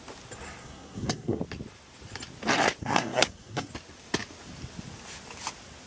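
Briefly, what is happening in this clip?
Handling noise: irregular clicks, knocks and scraping as a plastic jerrycan and bottle are moved about on a rattan chair.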